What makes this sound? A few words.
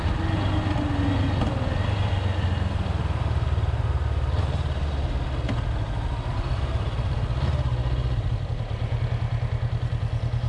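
motorcycle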